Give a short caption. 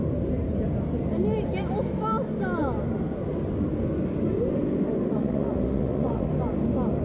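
Steady wind rumbling on the camera microphone high up on a fairground ride, with indistinct voices of riders mixed in.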